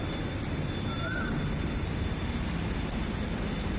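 A dog lapping milk from a bowl, a run of small irregular wet clicks over a steady outdoor background hiss. A short high chirp sounds about a second in.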